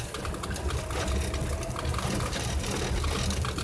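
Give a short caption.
Inside a vehicle driving slowly over packed snow and ice.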